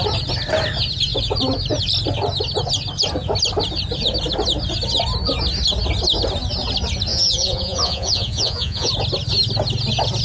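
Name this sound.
chick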